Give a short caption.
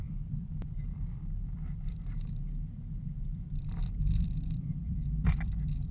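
Four Winns motorboat's engine idling with a low steady rumble, with a few knocks and rubs from handling close to the camera.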